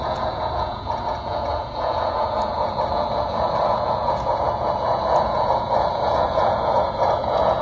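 HO scale model train running on the track, its wheels clattering and clicking over the rails, slowly growing louder.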